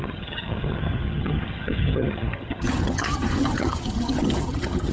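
A horse biting and chewing a peeled banana held out by hand, with irregular chewing and crunching sounds close to the microphone.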